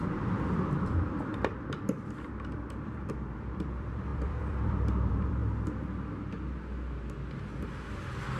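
Steady background rumble and hiss that swells twice, with a few light clicks and knocks as a screwdriver and the plastic motor housing of an Arno blender are handled.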